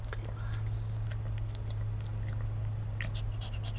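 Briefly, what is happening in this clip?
Shih Tzu mother panting quickly, a day after whelping.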